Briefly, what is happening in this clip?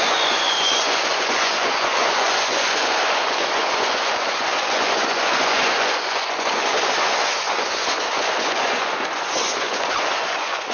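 Dense New Year's Eve fireworks: continuous bangs and crackling from many fireworks and firecrackers going off around the area.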